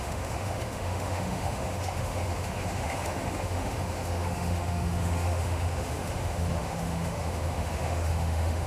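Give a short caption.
Steady rushing of flowing river water, with a low rumble that swells and fades.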